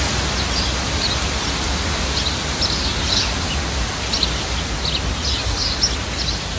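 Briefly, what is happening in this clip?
Outdoor ambience of songbirds chirping and twittering in many short, high calls over a steady background hiss and low rumble.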